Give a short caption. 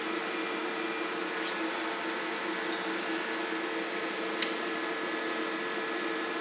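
Steady hum of a lathe's motor running, with a few light clicks as a small part in the collet is handled.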